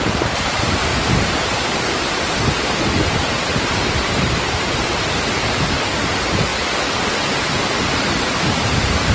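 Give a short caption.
Tall waterfall with many strands falling down a cliff into a rocky stream: a steady, even rush of falling water, with an uneven low rumble beneath it.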